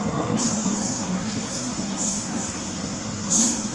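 Outdoor background noise: a steady low rumble with a few short, high-pitched chirps, the loudest near the end.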